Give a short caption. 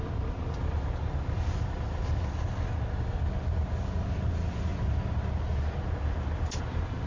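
Kia Parkway coach's diesel engine idling steadily, heard from inside the cab, with a few light clicks.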